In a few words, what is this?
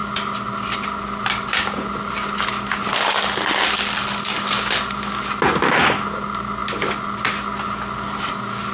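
CD case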